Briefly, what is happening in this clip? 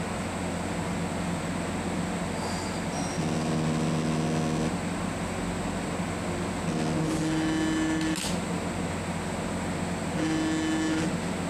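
A mobile phone vibrating with an incoming call.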